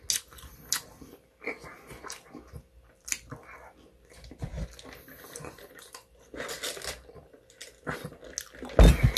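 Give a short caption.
Close-up mouth sounds of someone chewing and biting fast food: irregular wet smacks and crunches.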